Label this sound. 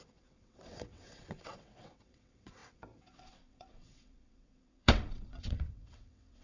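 knife chopping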